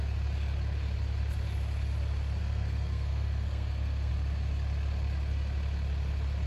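Fire engine idling: a steady, unchanging low engine hum.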